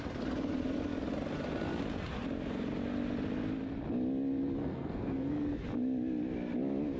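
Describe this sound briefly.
A 300 cc two-stroke enduro motorcycle engine running under load, its pitch rising and falling over and over as the throttle opens and closes and the bike shifts gears, with wind rushing past.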